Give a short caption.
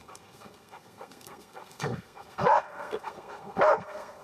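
East Siberian Laika baying at a wild boar.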